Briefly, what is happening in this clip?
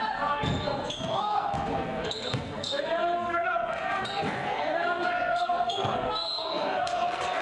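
Basketball bouncing on a hardwood gym floor during play, under steady calling and shouting from spectators and cheerleaders, echoing in the gym.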